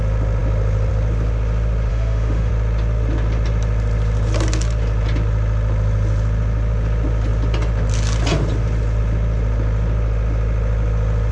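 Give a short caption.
Caterpillar excavator's diesel engine running steadily while its bucket pushes into a bamboo clump.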